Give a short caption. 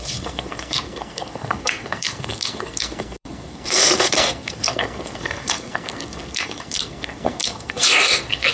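A person biting, tearing and chewing braised pork trotter and knuckle. Loud bites come at irregular intervals over quieter chewing.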